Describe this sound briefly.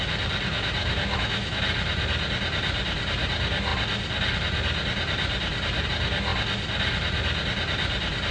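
SB7 spirit box sweeping radio frequencies: a steady hissing static.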